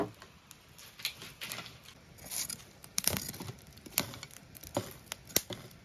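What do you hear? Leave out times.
Kitchen work sounds: irregular clicks, knocks and scraping of utensils being handled.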